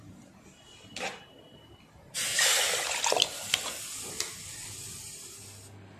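Water poured from a bowl into a pressure cooker pot of rice and masala: a steady splashing pour starting a little over two seconds in and lasting about three and a half seconds. A single light knock comes about a second in.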